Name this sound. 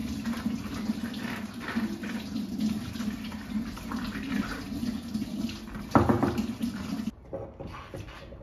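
water tap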